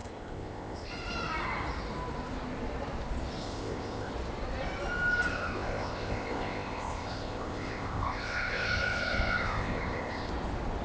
Rue de la Légion dHonneur, Saint-Denis, France - Opposite Legion dhonneur Bus Stop
This recording is one of a series of recording, mapping the changing soundscape around St Denis (Recorded with the on-board microphones of a Tascam DR-40).